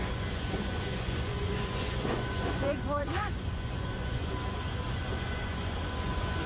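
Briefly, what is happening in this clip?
Demolition excavator working.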